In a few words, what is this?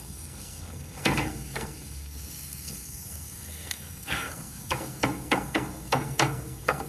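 sizzling steak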